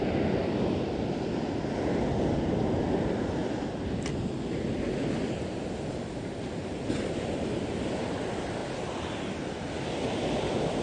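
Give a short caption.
Ocean surf breaking and washing up a sandy beach, a steady rushing wash with wind buffeting the microphone.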